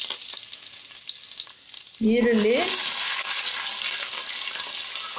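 Curry leaves and mustard seeds crackling in hot oil in an aluminium pressure cooker, with small pops. About two seconds in, chopped onions go into the oil and the frying jumps to a loud sizzle, then settles into a steady sizzle.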